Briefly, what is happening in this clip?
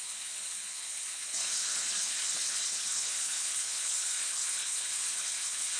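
Steam locomotive hissing steam.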